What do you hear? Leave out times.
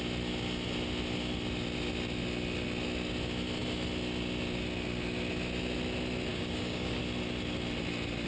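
Ducati V-twin sportbike riding at steady speed.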